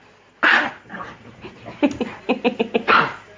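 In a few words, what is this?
dog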